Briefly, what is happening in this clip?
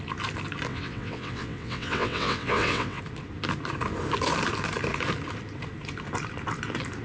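Pembroke Welsh corgi biting and chewing raw cabbage leaves.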